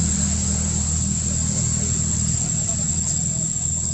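Outdoor ambience: a continuous high-pitched insect drone over a steady low rumble, with faint voices in the background.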